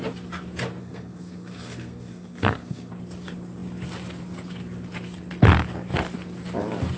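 Two sudden knocks, a small one and then a much louder one about three seconds later, over a steady low hum.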